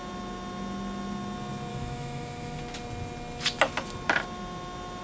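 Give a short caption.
Steady electrical hum.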